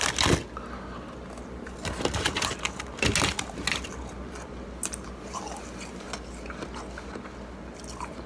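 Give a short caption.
Shaved ice cubes being bitten and chewed: a soft crunch of compacted shaved ice, in separate runs.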